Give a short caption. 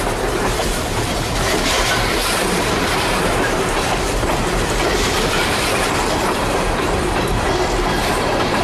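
Freight cars (covered hoppers and a tank car) rolling past close by, their steel wheels clicking over the rail joints.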